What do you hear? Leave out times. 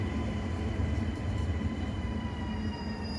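Electric multiple-unit trains running through the station, with rail rumble and a drive whine.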